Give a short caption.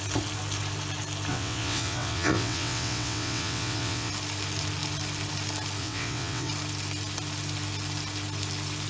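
Pepper chicken frying in a nonstick wok with a steady fine sizzle as it is cooked dry. A wooden spatula stirs it, knocking against the pan now and then.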